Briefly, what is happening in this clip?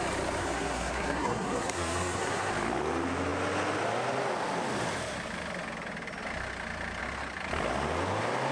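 First-generation Dodge Ram's 5.9-litre 12-valve Cummins inline-six diesel revving and easing off in repeated swells under load as the truck pulls through mud.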